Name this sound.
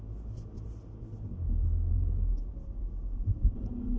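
car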